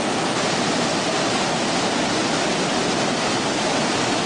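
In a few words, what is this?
stream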